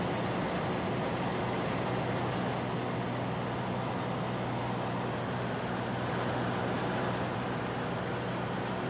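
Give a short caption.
Light propeller aircraft in level flight, heard from inside the cabin: a steady engine and propeller drone, with a constant low hum over broad rushing noise.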